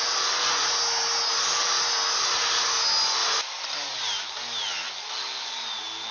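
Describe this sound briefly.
Handheld electric disc sanders grinding over bare wooden floorboards. The motors whine steadily, and their pitch wavers as the discs are pressed into the wood.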